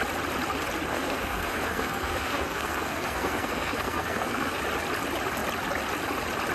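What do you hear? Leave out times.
Small partly frozen stream running steadily over rocks and between shelves of ice: a constant babbling rush of water with no pauses.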